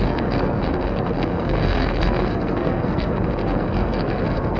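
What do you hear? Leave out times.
Steady rushing of wind over the microphone of a camera riding on a moving bicycle, a dense low rumble with no breaks.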